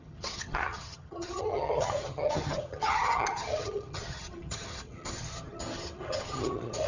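Aerosol can of black dashboard/trim coating spraying in short hissing bursts, about three a second, as a coat goes onto a plastic car side mirror.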